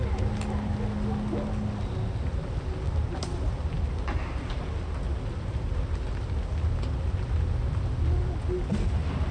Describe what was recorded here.
motorboat, airplane, airgun, people, birds, dog, rain